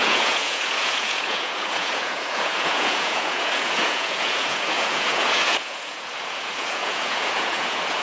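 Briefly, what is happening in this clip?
Steady rushing of waves and surf on a rough sea, swelling and easing, with a few abrupt breaks.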